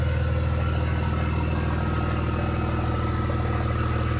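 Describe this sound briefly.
BMW 335i turbocharged straight-six, converted to a single turbo, idling steadily.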